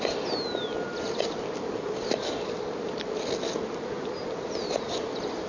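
A small knife slicing an onion on a wooden chopping board: four sharp taps of the blade hitting the board, spaced about a second apart, over a steady insect hum with a couple of faint bird chirps. The background grows louder near the end.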